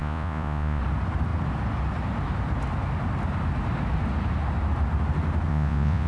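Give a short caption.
Steady low outdoor rumble with an even hiss over it and no distinct events.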